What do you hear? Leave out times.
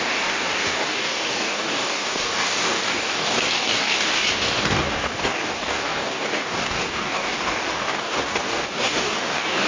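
Fast, muddy floodwater rushing and churning over the ground and across roads and railway tracks: a steady rushing noise, louder at times.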